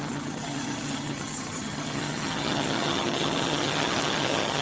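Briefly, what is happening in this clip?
Heavy trucks' diesel engines and road traffic.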